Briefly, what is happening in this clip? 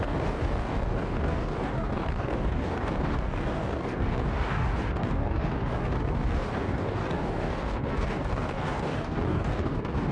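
Wind buffeting the microphone of a camera mounted on a moving Honda CB150F motorcycle: a steady low rushing noise with the bike's riding sound blended into it.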